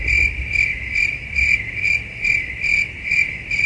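A cricket chirping steadily, about two even chirps a second, with a low rumble underneath.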